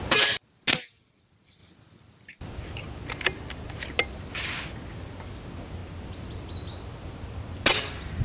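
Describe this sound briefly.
Regulated PCP air rifle (Airgun Technology Vulcan 2 Tactic) firing.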